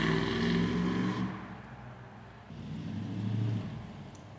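2004 Toyota 4Runner driving along the street. Its engine is loud under acceleration and drops off about one and a half seconds in, then a shorter, lower surge of engine sound comes near the middle.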